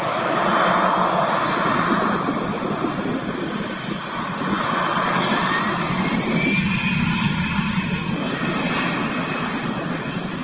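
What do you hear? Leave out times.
Airbus A320's two CFM56-5B turbofan engines spooling up to takeoff thrust.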